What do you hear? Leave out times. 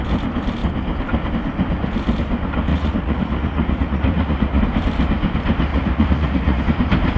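Steam locomotive and its train approaching, the rumble of its running growing steadily louder.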